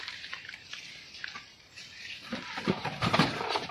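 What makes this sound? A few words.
wood handling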